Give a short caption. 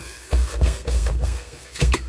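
Hand-wiping and handling of a gas chainsaw's dirty plastic housing: irregular rubbing and scuffing, with short knocks and low bumps as the saw shifts on the wooden bench.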